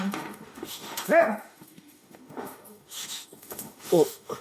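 Dog making odd barking and whining noises at an air pump it hates: one loud pitched bark-yowl, falling in pitch, about a second in, and a shorter whining call near the end.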